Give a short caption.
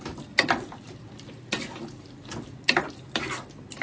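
Sausage, onion, mushroom and bell pepper sizzling in a frying pan while a wooden spatula stirs them.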